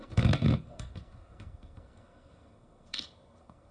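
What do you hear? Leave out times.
Small clicks and taps of hands and a tool working inside an opened Acer Aspire S3 ultrabook, taking out the hard drive's retaining screw and handling the drive.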